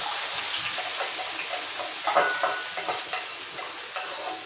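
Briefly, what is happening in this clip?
Chopped onions dropped into hot mustard oil and cumin seeds in a steel kadhai: a sizzle that starts suddenly and settles into steady frying, with a metal spatula scraping and clicking against the pan as they are stirred.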